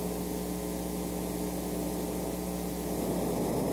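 Steady low electrical hum with a hiss under it, and a faint swell of noise about three seconds in.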